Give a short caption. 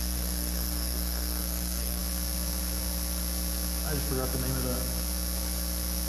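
Steady electrical mains hum.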